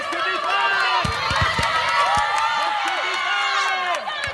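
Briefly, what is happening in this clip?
Many rubber-soled sneakers squeaking on a hardwood gym floor as volleyball players shuffle and dig.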